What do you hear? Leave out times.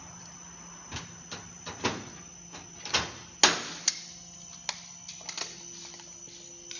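A hand pop-rivet gun working on steel roof flashing: a string of sharp clicks and snaps.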